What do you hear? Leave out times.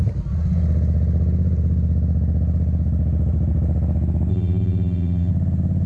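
Motorcycle engine running steadily at low speed under the rider.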